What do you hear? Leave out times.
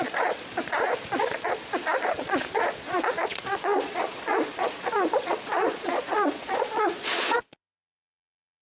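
A litter of nine-day-old Czechoslovakian wolfdog puppies nursing.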